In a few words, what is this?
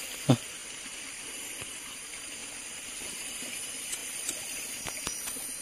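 forest ambience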